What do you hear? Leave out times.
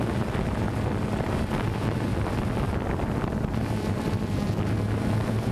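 DJI Phantom 2 quadcopter's electric motors and propellers humming steadily in flight, heard close up from on board, with wind buffeting the microphone.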